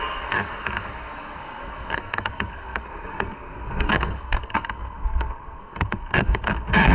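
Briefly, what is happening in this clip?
Wind buffeting the camera microphone, with scattered clicks and knocks from the camera being handled.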